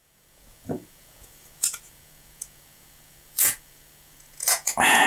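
Aluminium drink can being handled with a few sharp clicks, then its ring-pull cracking open near the end with a pop and a short hiss of escaping gas that fades.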